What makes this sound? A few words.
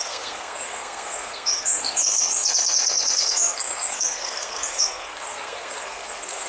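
bird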